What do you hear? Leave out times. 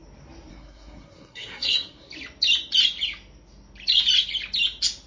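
Caged budgerigars chirping: a string of short, high, scratchy calls in irregular clusters.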